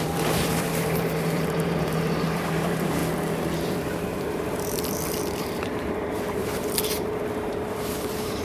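Motorboat engine running with a steady hum, over a bed of wind and water noise.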